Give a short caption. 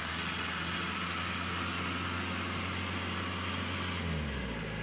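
Maxxi Bimo 102 combine harvester running while cutting rice: a steady engine drone with a high mechanical whine from the threshing machinery.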